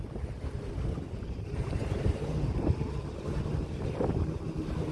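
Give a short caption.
Small waves washing onto a sandy shore, with wind on the microphone.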